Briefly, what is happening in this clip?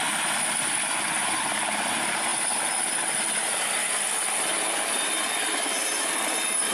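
Puma-family twin-turbine military helicopter taking off and passing low overhead: loud rotor and turbine noise with a high turbine whine.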